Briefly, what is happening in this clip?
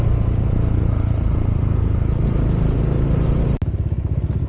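Bajaj Dominar's single-cylinder engine running while the bike is ridden, heard from the rider's position with wind rush.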